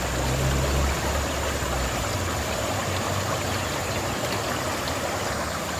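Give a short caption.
Swift, shallow river current rushing steadily through and past a large bamboo fish trap.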